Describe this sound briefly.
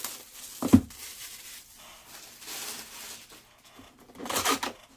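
A hobby box of 2018 Panini Certified football cards being unwrapped and opened, with tearing and crinkling of its wrapper and the foil packs inside.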